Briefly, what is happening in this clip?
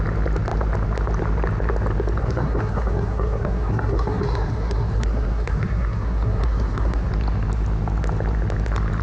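Live electroacoustic performance sound: a steady deep drone under dense crackling and popping like bubbling water, with scattered sharp clicks.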